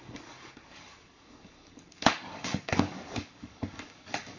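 Packing tape being picked loose and peeled off a cardboard box: faint scratching at first, then from about two seconds in a run of short, sharp rips and crackles as the tape pulls away from the cardboard.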